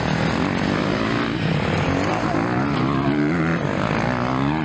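Motocross bike engines revving hard, their pitch rising and falling as the riders open and shut the throttle over the jumps, with a strong climbing rev in the last couple of seconds.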